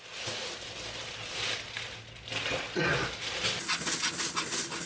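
Crinkling and rustling of the paper sheet on a clinic exam table as someone shifts and kicks on it, denser and crackly near the end. A short voice-like sound about three seconds in.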